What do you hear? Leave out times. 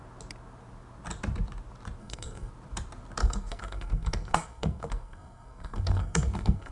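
Typing on a computer keyboard.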